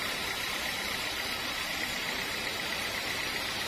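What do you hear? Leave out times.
Band sawmill blade running and cutting lengthwise through a large timber beam.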